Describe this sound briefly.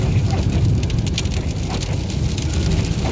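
Car driving at road speed, heard from inside the cabin: a steady low rumble of engine and tyres.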